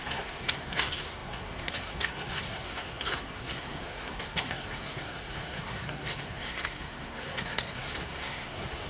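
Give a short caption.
Scissors snipping into the pleated sides of paper muffin cups: many short, sharp cuts at irregular intervals.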